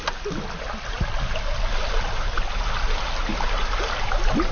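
Shallow stream flowing and rippling over rocks, a steady rushing of water.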